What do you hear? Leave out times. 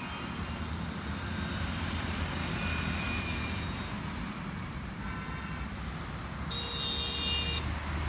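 Road traffic passing on a busy multi-lane road: motorcycles, auto-rickshaws and cars driving by with a steady mix of engine hum and tyre noise.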